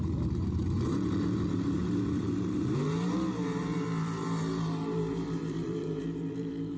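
Two old pickup trucks launching from the drag-strip start line at full throttle and accelerating away. The engine note climbs in pitch about half a second in and again about two and a half seconds in, then slowly fades as the trucks pull away.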